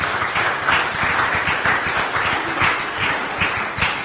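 A small group of people applauding, a steady patter of many overlapping hand claps.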